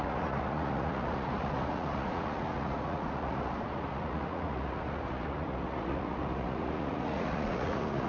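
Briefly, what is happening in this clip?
Steady traffic noise from an elevated highway: the tyres and engines of passing cars.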